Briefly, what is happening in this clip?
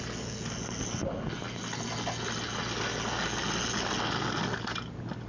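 Battery-powered TrackMaster Iron Bert toy engine running on plastic track: a steady motor whir with the plastic wheels and truck rattling over the rails.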